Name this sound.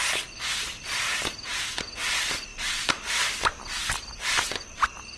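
footsteps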